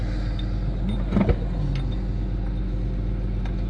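John Deere 8640 tractor's diesel engine idling steadily. A few sharp metal clanks about one and a half seconds in come from the plow's steel pin and depth-adjustment bracket being handled.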